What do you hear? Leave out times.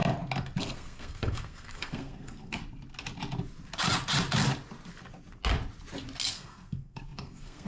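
Clicks, knocks and rattles of hand work on a GFCI receptacle: wires being moved on its terminal screws and the device handled in its metal wall box.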